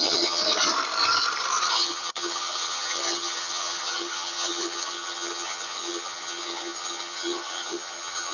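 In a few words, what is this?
blender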